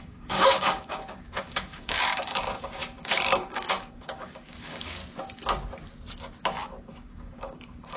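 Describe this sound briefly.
Nylon zip ties being drawn through their locks around a small plastic hour meter, in a series of short ratcheting rasps with clicks of handling between them.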